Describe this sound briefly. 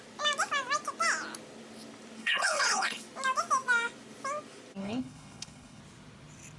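A toddler's high-pitched babbling and whining, in a string of short vocal bursts that slide up and down in pitch, with brief quiet gaps between them.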